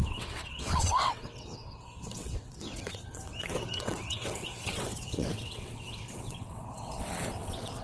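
Sheep right at the microphone: one short, loud vocal sound about half a second in, then soft scattered clicks and rustles.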